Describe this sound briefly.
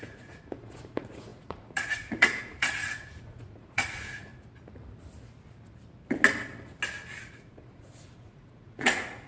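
Fencing blades striking and sliding against each other: irregular sharp metallic clinks, often two or three in quick succession, each ringing briefly.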